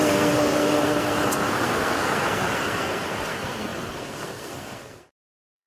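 Sea waves washing, a steady rushing that fades out gradually and cuts off shortly before the end.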